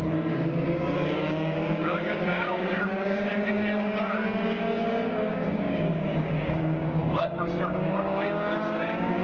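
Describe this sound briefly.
Three Focus midget race cars lapping an oval, their four-cylinder engines revving up along each straight and dropping off into the turns.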